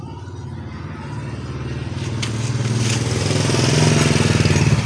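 Motorcycle engine running, growing steadily louder, then dropping away suddenly near the end.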